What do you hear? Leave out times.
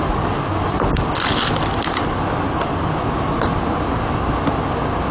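A shrink-wrapped iPad mini box being handled and turned over on a table: scattered taps and knocks.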